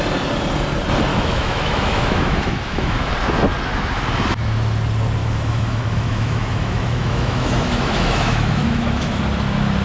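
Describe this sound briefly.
Street traffic: engines of passing motor vehicles.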